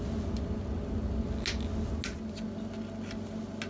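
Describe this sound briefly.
Small wire cutters snipping through insulated wires: a few light clicks.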